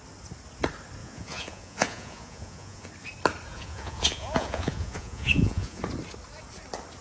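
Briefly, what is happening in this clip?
Pickleball rally: paddles striking a hard plastic pickleball with sharp pops, at irregular intervals, along with the ball bouncing on the court.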